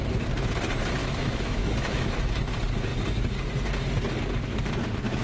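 GCI wooden roller coaster train running along its track at speed: a loud, steady rumble mixed with rushing air.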